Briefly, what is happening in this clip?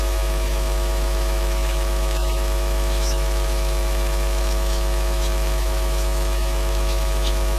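Steady electrical mains hum with a constant hiss of static, at an even level throughout, with a few faint ticks.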